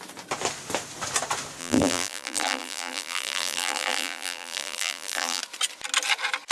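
Light scattered clicks and taps as a tape measure and a wooden slab are handled on a workbench. Near the end a loud, steady rubbing of a hand tool working along a maple board starts abruptly.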